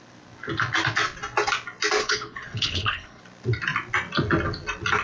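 Typing on a computer keyboard: irregular runs of quick keystrokes, starting just under half a second in.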